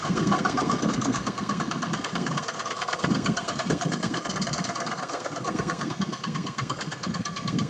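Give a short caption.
Excavator-mounted hydraulic rock breakers hammering limestone: a rapid, continuous pounding over running diesel engines.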